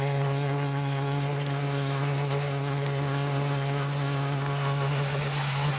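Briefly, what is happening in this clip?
Homebuilt propane-fuelled Gluhareff-type pressure jet engine, sheet metal with no moving parts, running flat out on a go-kart. It gives a loud, steady, droning tone with overtones and a hiss on top.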